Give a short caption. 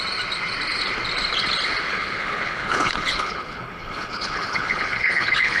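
Go-kart tyres squealing on a polished concrete track through the corners, in high-pitched bursts that come and go.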